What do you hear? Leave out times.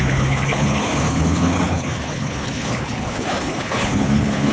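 Heavy diesel trucks passing one after another.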